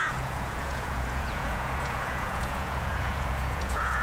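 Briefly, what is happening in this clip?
Crows calling.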